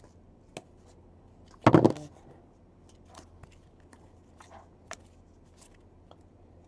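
Trading cards being flipped and slid off a stack in the hands, a string of faint clicks and soft rustles, with one louder short burst about two seconds in.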